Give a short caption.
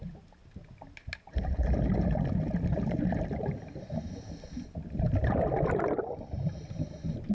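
A diver breathing underwater.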